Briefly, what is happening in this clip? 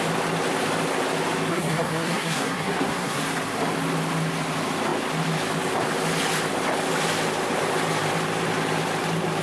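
Outboard motor driving an inflatable dinghy at a steady speed: an even hum over a continuous rush of wind and water. A few brief louder rushes come and go.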